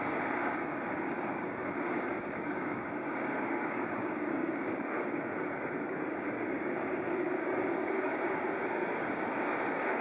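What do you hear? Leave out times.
The four GEnx turbofan engines of a Boeing 747-8 running with steady jet noise.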